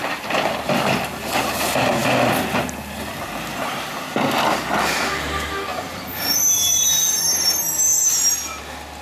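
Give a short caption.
Garbage truck with a McNeilus rear-loader body being loaded: a run of clanks and bangs as trash goes into the hopper, with the engine running underneath.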